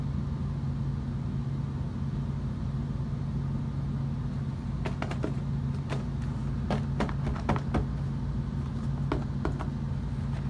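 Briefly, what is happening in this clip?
A steady low hum runs throughout.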